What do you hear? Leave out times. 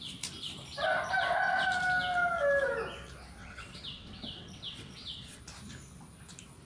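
Small birds chirping in quick repeated runs of high notes.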